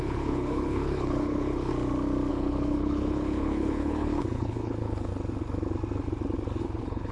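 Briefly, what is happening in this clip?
Suzuki DR-Z400's single-cylinder four-stroke engine running while the bike is ridden along a dirt trail.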